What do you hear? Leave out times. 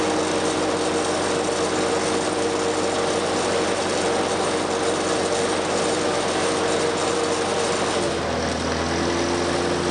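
The four-cylinder gasoline engine of a 1963 Lincoln SA-200 welding generator running steadily.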